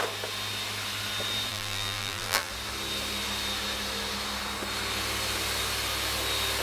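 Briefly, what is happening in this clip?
Several dual-action orbital polishers running together, a steady motor hum as they machine-polish car paint to remove swirls.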